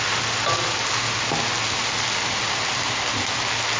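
Papaya leaves and tempe stir-frying in a wok, a steady sizzling hiss, with a few light clicks of the wooden spatula against the pan.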